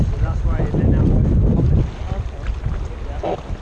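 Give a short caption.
Wind buffeting the microphone over the rush of a fast, choppy river under a whitewater raft.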